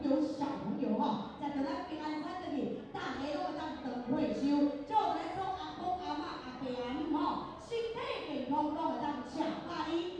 Daren St., Tamsui Dist., 新北市 - Host
Folk Evening party, Dinner Show, Host
Zoom H2n MS+XY